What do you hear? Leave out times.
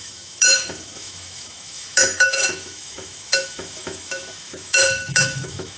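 Metal spoon stirring a thick vegetable and coconut mixture in a metal pot, striking the pot's side again and again in sharp clinks that ring briefly, with soft scraping between them.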